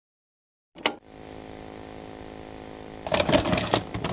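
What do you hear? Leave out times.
Silence.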